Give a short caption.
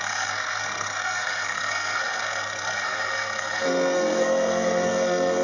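Clarke CMD300 (Sieg X2) mini milling machine running with a steady high whine as an end mill cuts a metal part.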